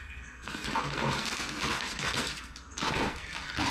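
Paper packing material rustling and crinkling as it is handled, with scattered light knocks; the sharpest rustle comes near the end.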